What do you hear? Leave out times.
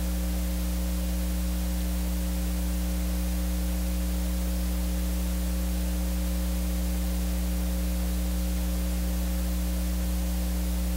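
Steady low electrical mains hum over a faint even hiss.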